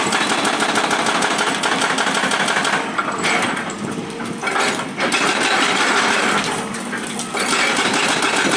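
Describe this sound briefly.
Hydraulic rock breaker on a tracked excavator hammering into a rock face: rapid, steady blows, broken by a few short pauses.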